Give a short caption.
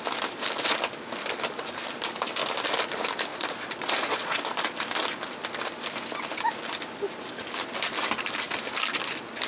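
Rough collie puppies about four weeks old eating from a flat dish while they trample newspaper.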